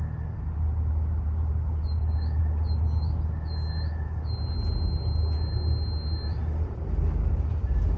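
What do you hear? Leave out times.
Steady low rumble of a large vehicle running.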